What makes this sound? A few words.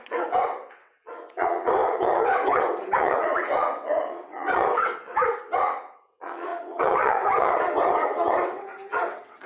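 dog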